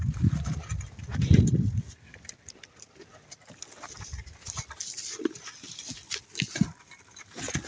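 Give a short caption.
A goat eating feed from a bowl.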